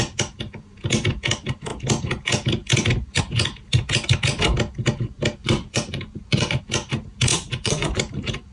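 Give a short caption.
Lever pick and tension wrench working inside a Union J2201 five-lever mortice sashlock. The pick is worked back and forth to lift the levers up against their fences toward the true gates. It makes rapid, irregular clicking and ticking, broken by a few short pauses.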